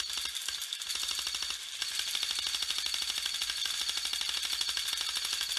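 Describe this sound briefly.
Airsoft rifle fire on full auto: a rapid, even rattle of shots, a short burst, a brief break.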